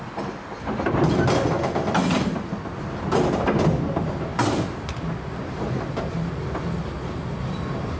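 Narrow-gauge steam train on the move, heard from a carriage's open end platform: wheels rumbling on the rails with sharp clacks, the rumble growing louder about half a second in.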